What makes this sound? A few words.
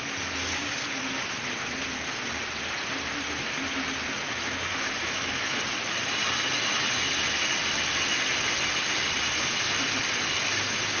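hiss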